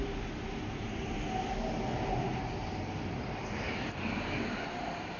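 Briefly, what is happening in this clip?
Steady low rumbling noise of a handheld camera microphone being carried on the move: wind and handling noise.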